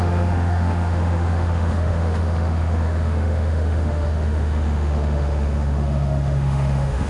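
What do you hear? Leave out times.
Honda Civic Si's 2.4-litre four-cylinder running through a crazy loud exhaust, heard from inside the cabin as a steady low drone under way.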